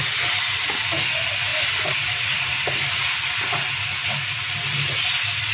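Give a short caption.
Chopped chicken and dried mushrooms sizzling in oil in a non-stick wok, stirred with a wooden spatula that scrapes and taps the pan now and then in short clicks over a steady hiss.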